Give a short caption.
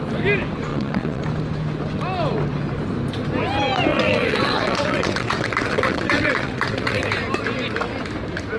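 Baseball game sound: players and dugouts calling and shouting over a steady outdoor background.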